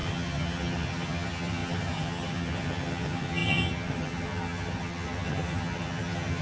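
Steady loud rumble of a parked jet airliner and ground equipment, with a faint steady whine over it. A short high-pitched chirp sounds about three and a half seconds in.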